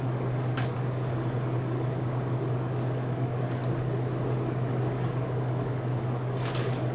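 Hot air rework gun blowing steadily, a constant hum with a hiss, while it desolders a small ceramic capacitor from a circuit board. There are a couple of light clicks about half a second in and near the end.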